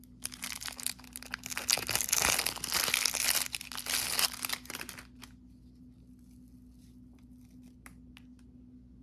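Thin clear plastic wrapper of an individually wrapped crêpe crinkling and tearing as it is pulled open by hand, for about five seconds, followed by a few faint crackles as the crêpe is handled.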